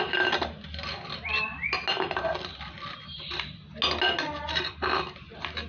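Metal scissors knocking and scraping against a ceramic slow-cooker crock as cattle-hide scraps are stirred in the hot glue liquid: irregular sharp clinks, several a second, over a faint steady low hum. A few short pitched calls sound in the background.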